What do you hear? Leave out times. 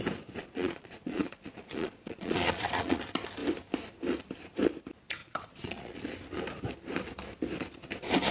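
Crushed ice being chewed close to the microphone: dense, rapid crunching that runs on without pause, swelling louder at a few moments.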